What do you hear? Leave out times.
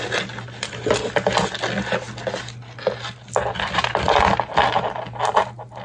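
Hands rummaging through a box of costume jewelry.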